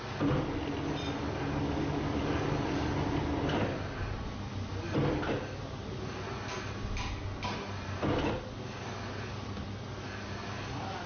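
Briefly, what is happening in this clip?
Crankshaft grinding machine in a machine shop.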